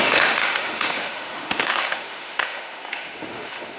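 A rapid series of sharp cracks and pops, thickest in the first second and then thinning to scattered single cracks.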